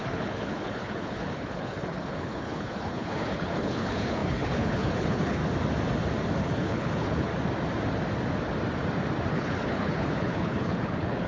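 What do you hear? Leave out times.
Ocean surf breaking and washing steadily, mixed with wind buffeting the microphone.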